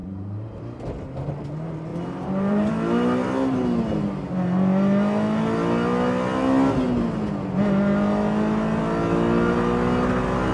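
Honda S2000 CR's 2.2-litre inline-four accelerating hard, heard from inside the cabin. The revs climb, fall sharply at upshifts about four and seven seconds in, then climb again more slowly.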